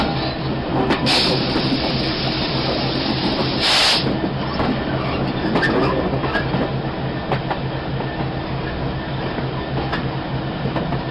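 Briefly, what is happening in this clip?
A moving train heard from an open coach window: the hauling Class 66 diesel's GM two-stroke V12 engine runs steadily under power, under a rush of wind, with wheels clicking over the rail joints.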